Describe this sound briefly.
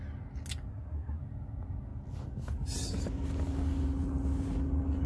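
Steady hum of a Tesla Model 3's climate system running.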